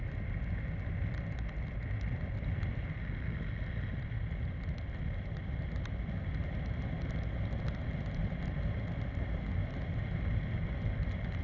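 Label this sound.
scooter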